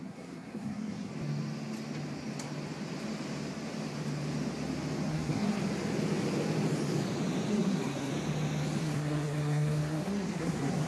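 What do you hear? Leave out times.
A motorboat's engine runs steadily under way, a low hum over a broad rushing noise.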